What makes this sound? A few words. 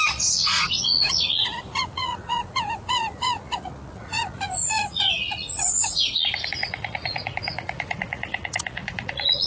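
goose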